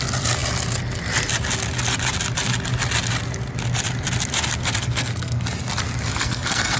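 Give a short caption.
Dry brownie mix poured from plastic bags into a glass bowl.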